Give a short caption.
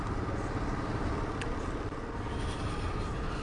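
Motorcycle on the move.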